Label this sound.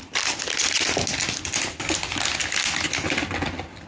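plastic packaging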